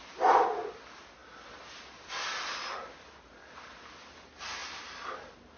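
A man breathing out hard in three short puffs about two seconds apart, one with each rep of a dead bug ab exercise. The first puff is the loudest.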